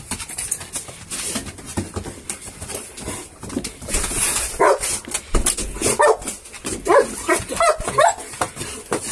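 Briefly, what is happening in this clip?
Dogs whining, yelping and barking in excited greeting.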